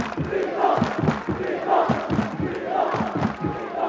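Football stadium crowd, many supporters' voices at once with faint chanting swells, heard fairly quietly under the match broadcast.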